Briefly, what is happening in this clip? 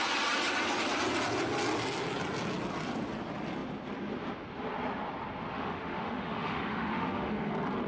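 Sukhoi Su-27/Su-30 fighter jet's twin turbofan engines running loud through a low display pass, the jet noise swelling and sweeping up and down in pitch as it goes by overhead.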